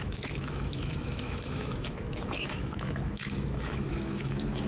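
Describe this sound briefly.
Close-miked biting and chewing of fried chicken in thick spicy sauce: scattered wet clicks and crunches as the meat is bitten off the bone and chewed.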